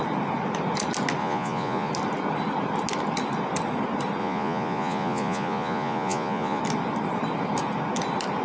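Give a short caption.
Shell of a boiled balut egg being picked off by fingertips.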